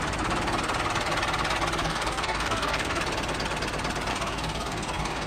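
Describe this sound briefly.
Tractor engine running with a steady knocking chug.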